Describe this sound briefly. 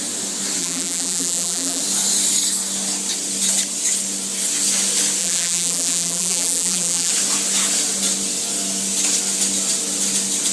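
Handheld spray foam gun spraying expanding foam insulation: a steady loud hiss over the constant hum of the foam rig's machinery.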